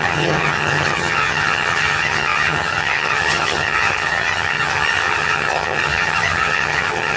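A large flock of snow geese calling in flight overhead: a steady, dense chorus of many overlapping high honks.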